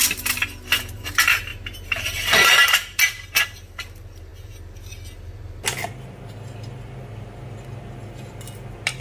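Aluminium heatsinks clinking and clattering against each other and a metal shelf as they are handled. A quick run of sharp clinks is loudest about two and a half seconds in, followed by a few isolated knocks.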